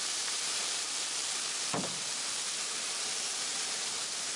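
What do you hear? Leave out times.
Ground beef and onions sizzling in a hot skillet on a gas camp stove, a steady hiss.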